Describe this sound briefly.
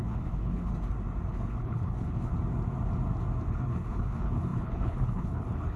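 Car driving along a paved country road, heard from inside the cabin: a steady low rumble of tyres on asphalt and the engine.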